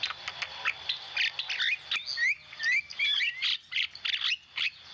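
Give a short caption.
Javan myna singing vigorously: bursts of rapid, scratchy chattering and squawking notes with short pauses between them, over a steady high-pitched tone.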